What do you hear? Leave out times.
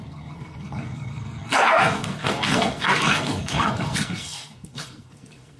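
Corgis barking while they play.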